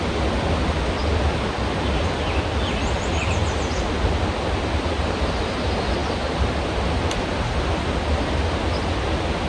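Steady rushing outdoor ambience with a deep rumble underneath, and a few faint high bird chirps about two and a half to three and a half seconds in.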